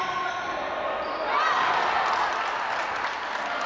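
Live court sound of a women's basketball game in a large, mostly empty hall: scattered ball bounces and footfalls on the court, mostly in the second half, with players' voices.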